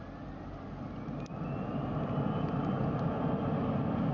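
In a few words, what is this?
jet engine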